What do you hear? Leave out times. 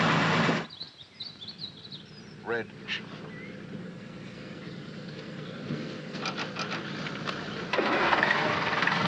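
Motor vehicle engines on a film soundtrack.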